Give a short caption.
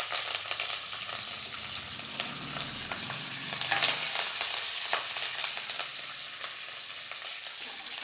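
A tempering of chana dal, urad dal, cumin and mustard seeds sizzling in hot oil in a kadai, with frequent crackles as curry leaves go in and a spoon stirs it.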